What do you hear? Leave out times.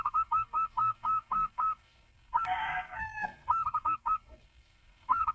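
Zebra dove (perkutut) cooing.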